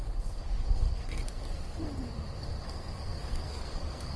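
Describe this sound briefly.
A steady high-pitched insect trill, with a low rumble beneath it and a few sharp knocks.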